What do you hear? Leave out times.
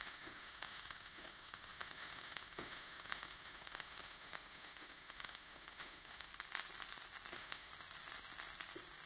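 Butter-basted marinated chicken pieces sizzling on a perforated metal grill plate over a gas flame.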